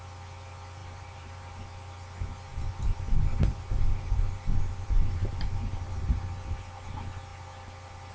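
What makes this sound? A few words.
hum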